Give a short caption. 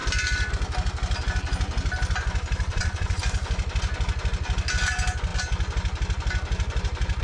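Tractor engine idling steadily, its firing pulse even throughout, with a few short clinks and knocks over it.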